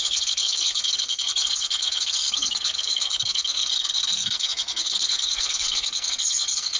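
Caged tengkek buto kingfishers calling with a continuous, rapid, high-pitched chatter, loud and unbroken.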